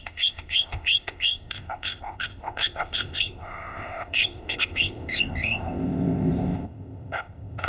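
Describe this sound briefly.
Javan myna calling: fast runs of harsh, clicking chatter mixed with squawks and short whistled notes.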